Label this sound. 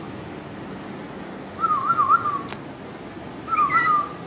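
whistle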